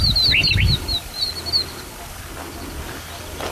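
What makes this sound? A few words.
bird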